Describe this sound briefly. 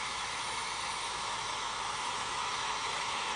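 Turbine-powered radio-controlled scale model Bell 412 helicopter in flight: a steady high turbine whine over the rush of the rotor.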